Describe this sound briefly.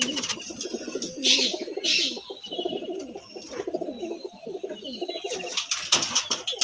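Andhra pigeons (domestic pigeons) cooing again and again, several birds overlapping.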